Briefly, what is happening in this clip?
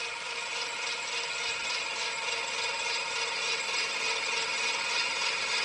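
Paillard clockwork fan running on its heavy-duty spring motor: the gear train whirs steadily with a fast, even ticking as the blades spin.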